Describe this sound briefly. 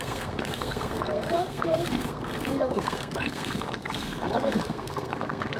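Spice seeds being ground on a flat stone slab with a hand-held grinding stone (shil-nora): a continuous gritty scraping of stone on stone, with many small clicks.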